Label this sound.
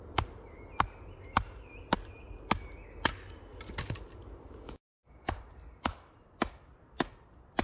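axe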